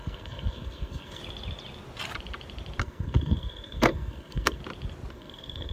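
About four sharp clicks and knocks as a screwdriver works the screws of a car's inner door panel, the loudest about three and a half seconds in. Behind them a high pulsed trill repeats about every two seconds.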